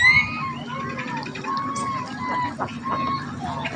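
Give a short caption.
Water birds calling on a lake: a few rising whistled calls.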